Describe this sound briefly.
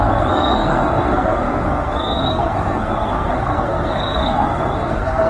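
Night-time outdoor ambience.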